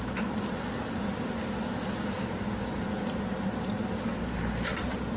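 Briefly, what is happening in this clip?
JCB backhoe loader's diesel engine running steadily under hydraulic load while the backhoe arm digs and scrapes soil and rock.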